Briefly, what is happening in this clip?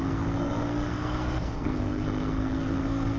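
Royal Enfield 650-twin motorcycle's parallel-twin engine pulling under acceleration, its note climbing steadily.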